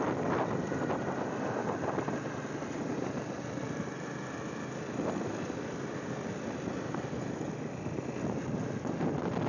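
Small open vehicle moving steadily along a paved street: a continuous motor and road noise mixed with wind buffeting the microphone.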